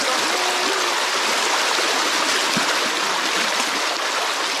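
Creek water flowing steadily, an even, loud rush of water.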